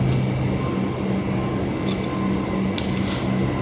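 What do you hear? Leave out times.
Hairdressing scissors snipping through hair in scattered short snips.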